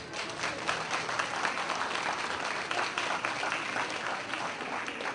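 Crowd applauding: many people clapping steadily together.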